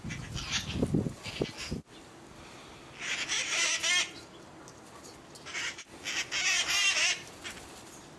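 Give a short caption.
A flock of red-masked parakeets (the wild parrots of Telegraph Hill) screeching in three loud bursts of harsh calls.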